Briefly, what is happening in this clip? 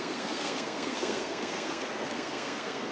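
Steady rushing of the shallow North Fork of the Virgin River flowing over stones.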